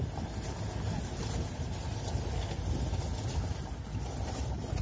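Open safari jeep driving along a gravel track: steady engine and tyre rumble, with wind buffeting the microphone.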